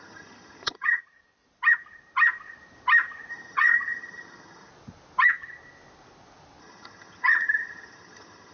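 African grey parrot imitating a dog's bark: seven short, sharp barks in an uneven run, the last two more spaced out, with a single sharp click just before the first.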